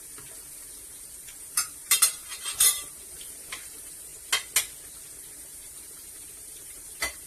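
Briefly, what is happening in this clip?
Food sizzling steadily in a frying pan, with sharp clinks of a utensil against the pan and dishes.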